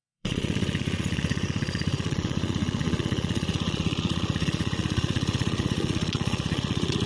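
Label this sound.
power tiller engine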